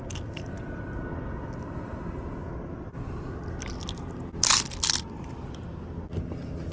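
Close handling noise: crunching and scraping against the microphone over a steady rumbling haze, with scattered clicks and a sharper scrape about four and a half seconds in.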